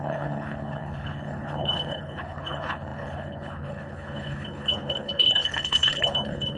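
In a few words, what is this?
chimes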